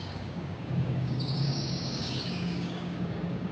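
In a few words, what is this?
bird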